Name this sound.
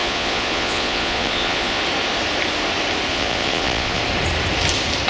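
ambient noise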